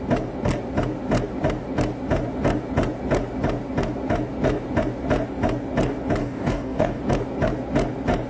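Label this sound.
treadmill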